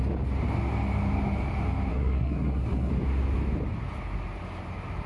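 Deep, steady diesel rumble of a cargo truck driving off a ferry's bow ramp, mixed with wind buffeting the microphone; the deepest rumble eases about three and a half seconds in.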